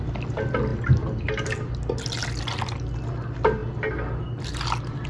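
Broccoli cooking broth poured from a cup into a glass blender jar of cooked broccoli, splashing and dripping in irregular spurts over a low steady hum.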